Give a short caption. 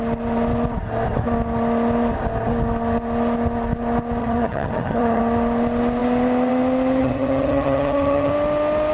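Nissan Skyline GT-R R33's RB26DETT twin-turbo straight-six, fitted with N1 turbos, pulling hard on track.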